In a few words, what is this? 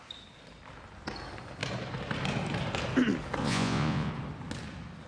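futsal ball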